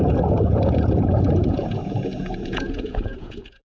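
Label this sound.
underwater water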